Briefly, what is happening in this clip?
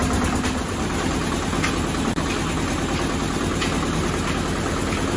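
A screw-type oil expeller press running steadily in an oil mill: a continuous loud mechanical hum and rattle with a steady low tone and fine regular ticking.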